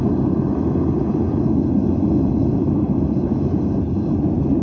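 A melting furnace's burner running with a loud, steady roar, heard close over the furnace opening while scrap metal glows inside.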